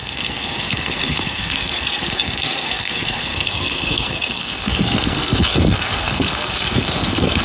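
Steak frying in a hot pan on a gas hiking stove, just flipped: a steady sizzle that grows louder and more uneven, with irregular pops, from about four and a half seconds in.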